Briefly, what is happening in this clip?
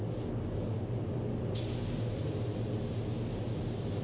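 Paint spray booth ventilation running with a steady low hum and rush of air, under the hiss of a paint spray gun spraying a car's hood.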